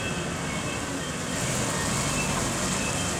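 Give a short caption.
2003 Mack CV713 Granite concrete mixer truck's diesel engine running as the truck drives about.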